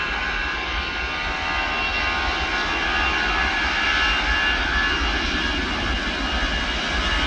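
Airbus A320's twin jet engines at takeoff thrust during the takeoff roll: a loud, steady rushing noise with a high whine over it.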